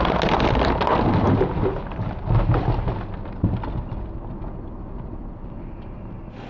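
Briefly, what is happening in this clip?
Brittle objects cracking and crunching as a car tyre rolls over them.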